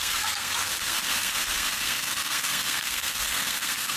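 Dry-aged beef steaks sizzling steadily on a hot grill grate, with a couple of small crackles about half a second in.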